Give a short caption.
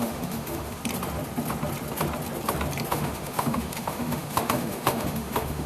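A 2023 Marucci CATX Composite USSSA bat turning between the rollers of a hand-operated bat-rolling machine: a steady low hum under many small clicks and creaks.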